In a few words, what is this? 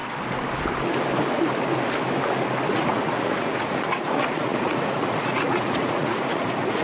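creek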